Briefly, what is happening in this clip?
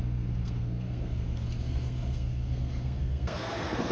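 An off-road SUV's engine running steadily as it drives through snowy ruts, its pitch rising and falling a little with the throttle, with a few knocks from the body and suspension.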